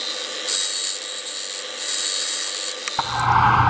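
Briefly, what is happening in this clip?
Key-cutting machine running with a steady high whine as its wheel cuts a key blank, with two slightly louder passes.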